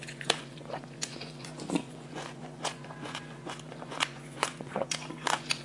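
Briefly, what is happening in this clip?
Black sesame seeds with passion fruit crunched and chewed close to a clip-on microphone: a dense, irregular run of small crisp clicks and crackles, over a steady low hum.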